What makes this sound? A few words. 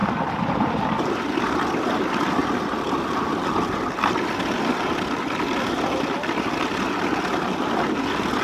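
flowing water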